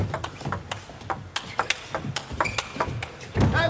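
Table tennis rally: the plastic ball clicking sharply off the players' bats and the table in quick, irregular succession.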